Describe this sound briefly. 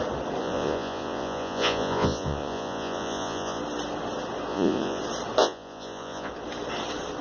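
Cardboard pieces being handled, slid and set down on a wooden workbench: a few soft knocks and scrapes over a steady background hiss.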